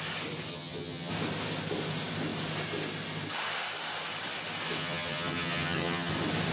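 Robotic milking machine spraying a fine jet of mist from the nozzle by its teat-cleaning brushes: a steady hiss that grows stronger about three and a half seconds in, over a low steady machine hum.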